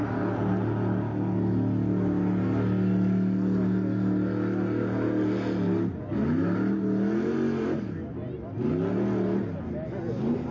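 Green mud buggy's engine held at steady high revs, then, about six seconds in, dropping off and revved up and down several times as it drives and turns through the dirt.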